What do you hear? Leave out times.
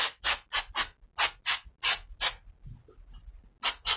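Aerosol can of spray-on hair colour giving about a dozen short sprays, each a brief hiss.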